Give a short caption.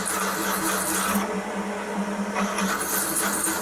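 Milling machine spindle running with a steady motor hum while a long fluted cutter is fed into a drilled hole in a steel block, with a rougher metal-cutting noise rising and falling over the hum.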